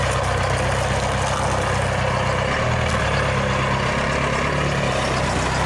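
1986 Ford F-350 pickup's engine idling steadily.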